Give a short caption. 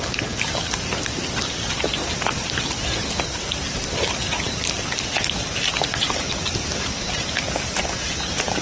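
A dog licking and chewing soft food off a wooden board.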